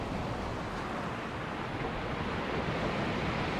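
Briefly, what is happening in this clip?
Sea surf breaking and washing up a pebble beach, a continuous rushing of foam over stones that swells and eases with each wave.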